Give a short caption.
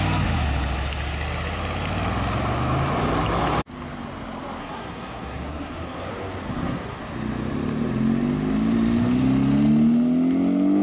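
Performance cars pulling away one after another in separate clips. A Mercedes G-Class's engine runs low as it turns out. A Honda Civic Type R follows, its engine pitch climbing again and again as it accelerates through the gears.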